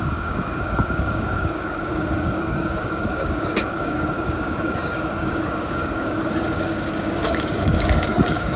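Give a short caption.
Hot water poured from a small camping kettle into a cup, a thin stream splashing and filling, over a steady background hum and low rumble.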